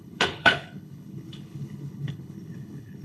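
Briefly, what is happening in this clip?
Kitchenware being handled: scattered clinks and knocks of a ceramic plate and utensils around a non-stick wok.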